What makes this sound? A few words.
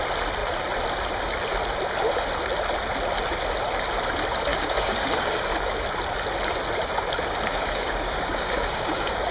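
stream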